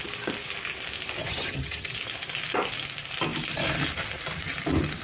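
Oil sizzling in a stainless steel pot with browned chicken pieces, with a few light knocks of a metal slotted spatula against the pot as the pieces are lifted out.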